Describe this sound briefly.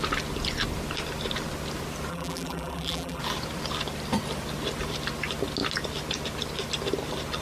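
Crisp chunks of fresh plum being bitten and chewed close to the microphone: an irregular run of sharp little crunches, over a faint steady low hum.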